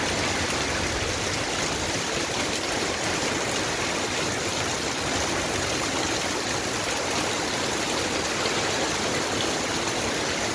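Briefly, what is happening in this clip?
Heavy rain falling steadily on trees and leaves, with water pouring off the edge of a plastic sheet overhead.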